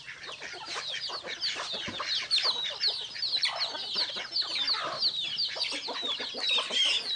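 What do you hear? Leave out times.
A flock of chickens calling, with a dense, continuous chorus of short, high peeping calls and clucks.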